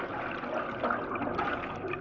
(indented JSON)
{
  "title": "Friedelstr., Neukölln, Berlin - wastewater flow in tube",
  "date": "2014-08-24 14:05:00",
  "description": "at a different position",
  "latitude": "52.49",
  "longitude": "13.43",
  "altitude": "43",
  "timezone": "Europe/Berlin"
}